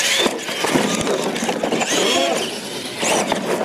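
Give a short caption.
Radio-controlled monster trucks racing on gravel: electric motors whining and tyres scrabbling.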